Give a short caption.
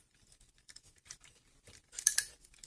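Hard plastic parts of a transforming toy robot clicking and rattling as they are handled and rotated into place.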